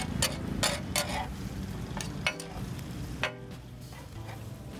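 Chicken pieces in yogurt masala and ghee sizzling on a flat tawa griddle, with two metal spatulas scraping and clacking on the griddle: a quick run of strokes in the first second and a half, then a few more before the frying settles to a steady sizzle.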